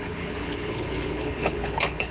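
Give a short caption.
Scattered light clicks and jingling of enamelled copper winding wire as it is handled and pressed into a motor stator's slots.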